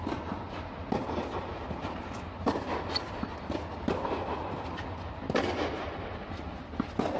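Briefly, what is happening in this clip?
Tennis rally on a clay court.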